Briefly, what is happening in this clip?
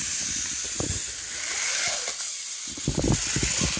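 Battery-powered toy train engines running on plastic track: a steady whirring hiss of small motors and wheels, with scattered clicks and knocks.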